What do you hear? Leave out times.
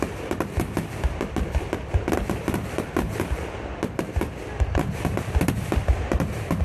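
A fireworks barrage.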